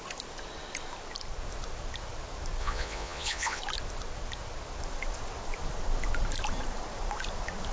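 Small waves lapping and trickling against the lake shore, in scattered little splashes and clicks. A low rumble builds underneath from about halfway through.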